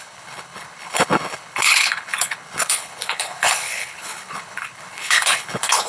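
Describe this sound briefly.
Small metal parts of an ABU Ambassadeur 4600 CA baitcasting reel clinking and clicking as they are handled and set down during disassembly, in separate sharp taps.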